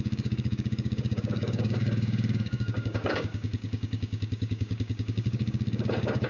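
Four-wheeler's engine idling steadily, a fast even putter. There is a short sharp clank about halfway through and a couple more near the end.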